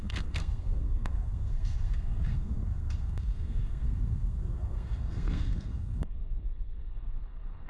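Steady low rumble of wind buffeting the camera microphone, with a few sharp clicks and faint distant voices.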